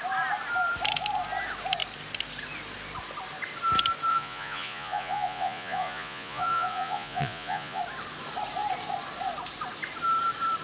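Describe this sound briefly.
Birds calling in the background.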